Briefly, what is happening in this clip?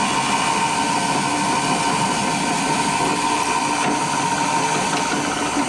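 Drill press running steadily while a twist drill cuts a hole through an aluminium disc.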